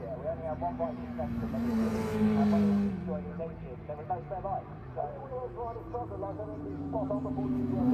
Unnamed Road, Louth, UK - british superbikes 2002 ... superbikes ...
british superbikes 2002 ... cadwell park ... superbikes qualifying ... one point stereo mic to minidisk ... correct date ... time not ...